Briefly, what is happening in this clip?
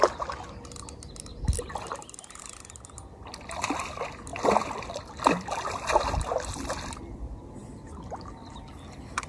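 Scattered knocks, clicks and rustles with some trickling water, from handling a freshly caught fish and fishing gear.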